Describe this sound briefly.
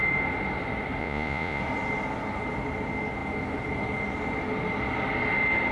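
Steady mechanical rumble with a constant high-pitched whine and a lower hum running through it, swelling a little in loudness at times but never stopping.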